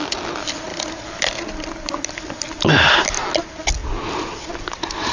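Small clicks and scrapes of fishing pliers working in a snakehead's mouth to free a deeply swallowed frog lure, with a short scuffling burst about two and a half seconds in.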